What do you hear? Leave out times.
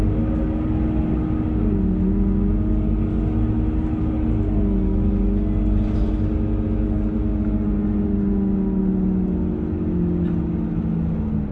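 Scania K230UB city bus's diesel engine heard from inside the passenger cabin while the bus is under way.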